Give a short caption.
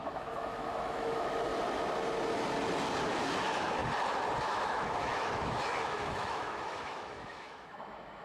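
Class 88 locomotive hauling an intermodal container freight train past at speed. It grows loud as it approaches, eases briefly.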